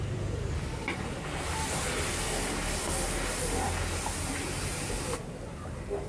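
Spice paste frying in hot oil in a large wok as it is stirred with a metal spatula. The oil sizzles, louder from about one and a half seconds in, then cuts off suddenly about five seconds in. There is one light tap about a second in.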